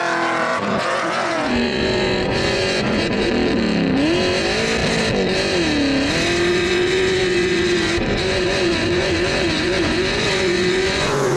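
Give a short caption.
Engines of a twin-turbo tube buggy and an LS V8-swapped Toyota Tundra prerunner at full throttle in an off-road drag race, their pitch rising and falling again and again.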